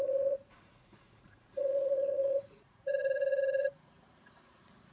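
Car stereo's incoming-call ringtone for a Bluetooth-paired phone: three steady single-pitched tones, each just under a second long.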